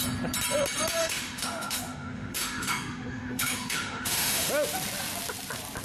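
A hibachi chef's metal spatula clacks and scrapes on the steel teppanyaki griddle in a quick, irregular run of sharp strikes. About four seconds in, a steady loud sizzling hiss takes over as flames flare up on the griddle.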